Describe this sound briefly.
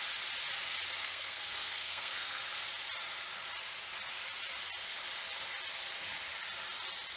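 Sliced ridge gourd sizzling in hot oil in a nonstick pan while being stirred with a silicone spatula: a steady frying hiss, with a few faint clicks.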